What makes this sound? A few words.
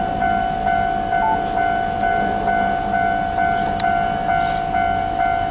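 level crossing alarm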